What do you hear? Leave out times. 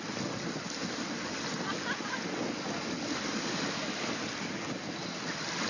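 Wind rumbling steadily on the microphone over the wash of small waves on the Baltic Sea.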